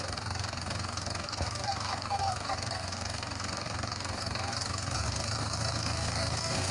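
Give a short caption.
Mahindra tractor diesel engines running.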